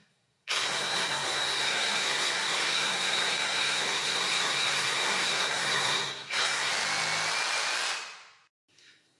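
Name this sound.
rotary hammer drill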